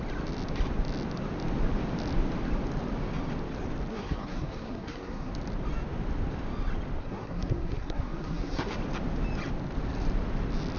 lancken-granitz: holunderbaum - the city, the country & me: elder tree
elder tree creaking in the wind
the city, the country & me: march 7, 2013
Amt für das Biosphärenreservat Südost-Rügen, Germany